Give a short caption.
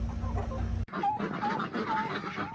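Poultry calling.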